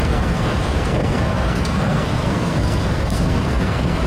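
Wind buffeting the microphone in a steady low rumble that masks most other sound.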